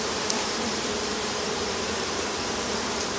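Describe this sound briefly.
Honey bees humming steadily around an open hive box, with a few light clicks as wooden frames are pried apart and lifted with a hive tool.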